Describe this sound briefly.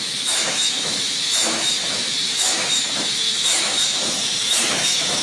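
Automatic cut-off saw for shortening wooden pallet blocks, running with a steady high hiss and whine.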